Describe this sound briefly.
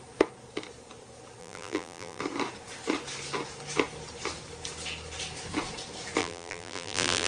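Irregular crackling and snapping of a small high-voltage radio-frequency discharge from a Collins tube transmitter's output, with a few louder snaps. Under it is a faint steady hum, with a low tone that changes pitch now and then.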